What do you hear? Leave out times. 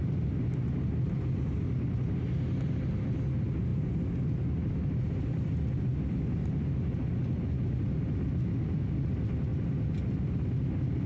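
Steady low rumble of an Airbus A320 airliner's engines and airflow heard inside the cabin at a window seat, during the descent on approach to landing.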